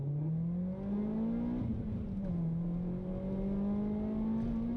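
Renault Clio 197's naturally aspirated 2.0-litre four-cylinder engine with a decat straight-pipe exhaust, heard from inside the cabin while accelerating hard. The revs climb, drop at an upshift about two seconds in, then climb again to another shift near the end.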